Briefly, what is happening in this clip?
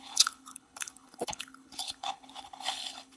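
Close-up chewing and crunching of baked clay pot pieces and clay paste.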